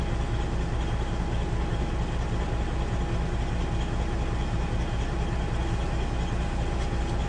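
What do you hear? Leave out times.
Peterbilt semi truck's diesel engine idling steadily, heard from inside the cab, with a thin steady whine above the low hum.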